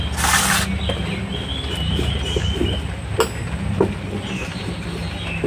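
Wooden rolling pin rolling out dough on a board: a low rumble with a few sharp knocks, the loudest about three seconds in.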